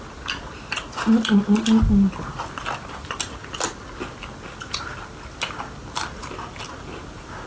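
Close-up chewing and crunching of tortilla chips, with many short crisp crunches spread through. A brief voiced sound comes about a second in.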